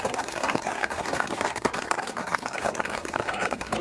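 A group of people applauding, many hands clapping at once.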